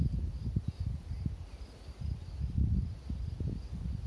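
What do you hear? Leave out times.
Wind buffeting the microphone in uneven gusts, a deep rumble that swells and fades.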